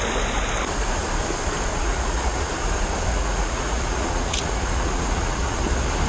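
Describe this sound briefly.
Shallow mountain stream running over a stony bed: a steady wash of flowing water, with a low rumble underneath.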